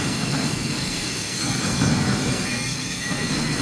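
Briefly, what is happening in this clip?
Steel boom of a small column-and-boom welding manipulator being pushed in and out by hand through its carriage on the column, a rolling steel-on-roller rumble that swells and fades in several pushes, over a steady hiss.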